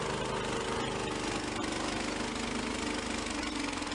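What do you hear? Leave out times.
Toro Snowmaster 724 QXE single-stage snowblower's four-stroke engine running under load as its auger chews through deep, heavy, refrozen snow and throws it. The engine note rises and falls as the load changes.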